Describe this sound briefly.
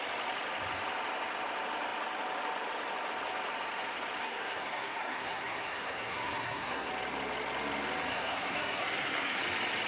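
2017 Mercedes-Benz E200's 2.0-litre turbocharged M274 inline-four idling steadily.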